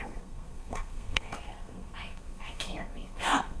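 A woman whispering in soft, breathy bursts, with a slightly louder burst near the end.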